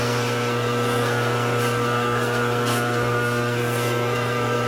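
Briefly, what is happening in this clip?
Steady electrical mains hum from the shop equipment, with a few faint light clicks as a bore gauge is handled against the engine case.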